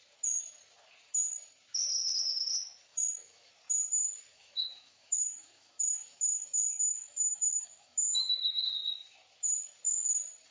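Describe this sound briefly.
Caged kolibri ninja sunbird singing.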